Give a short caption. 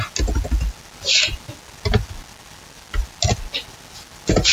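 Computer keyboard keys pressed one at a time as text is typed.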